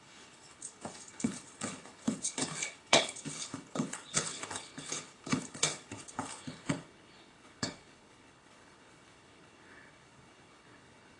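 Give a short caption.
Metal spoon stirring dry flour and sugar in a stainless steel bowl, scraping and clinking against the sides in quick irregular strokes.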